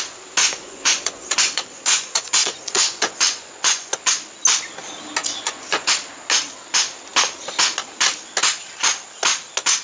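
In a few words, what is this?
wood chopping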